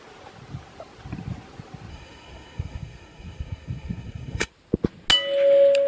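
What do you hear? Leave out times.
A single .22-250 Remington rifle shot.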